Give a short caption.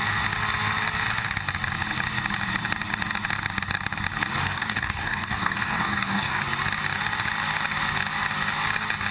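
IMCA stock car's V8 engine running hard at race pace, its pitch rising and falling again and again through the laps, heard from inside the cockpit over a constant rattle of the car and camera.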